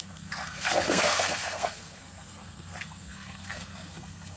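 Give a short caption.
Shallow muddy water splashing and sloshing as a woven basket fish trap is plunged and dragged through it and a person wades, in several irregular splashes.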